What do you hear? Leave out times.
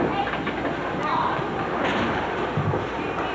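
Bowling alley din: steady background chatter of many voices, with a few sharp knocks of balls and pins from the lanes.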